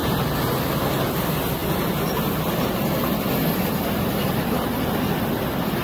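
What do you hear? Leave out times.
John Deere 2010 tractor running steadily at working speed, driving a corn elevator through its PTO shaft. The elevator's chain carries ear corn up into the crib, making a continuous mechanical rattle.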